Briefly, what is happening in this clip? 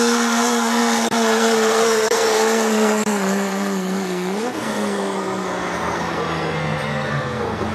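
Pickup truck engine at full throttle pulling a weight-transfer sled down a dirt track.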